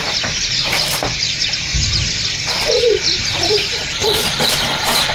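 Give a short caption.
Many small birds chirping and chattering in the background, a steady dense chorus of short calls, with a few faint sharp clicks.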